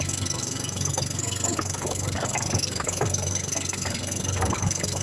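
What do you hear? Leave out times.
Engine of a bangka outrigger boat running steadily underway, a constant low hum with irregular knocking on top.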